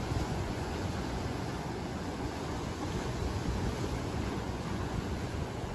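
Sea surf: waves breaking and washing in, a steady rushing noise, with wind rumbling on the microphone.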